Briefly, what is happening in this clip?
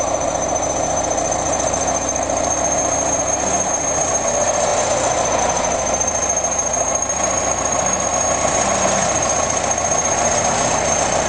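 Crawler bulldozer running under load as it pushes earth.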